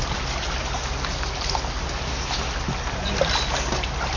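Steady rush of river water flowing past, with a low steady rumble underneath and a single sharp tap near the end.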